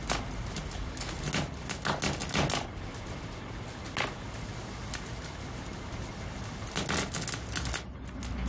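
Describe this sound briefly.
Rubber balloon slowly deflating inside a dried papier-mâché shell, crackling and clicking irregularly as it shrinks.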